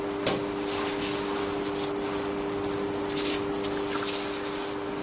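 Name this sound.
plastic sheet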